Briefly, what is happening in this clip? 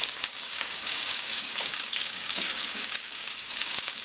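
Potato-starch-coated chicken pieces sizzling steadily in hot oil in a frying pan, with a dense crackle of spattering oil, as they are turned with chopsticks.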